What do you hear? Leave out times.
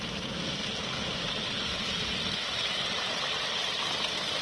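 Flatbed tow truck's engine working as it drags an overturned car on its side along the asphalt, with the car's body scraping on the road.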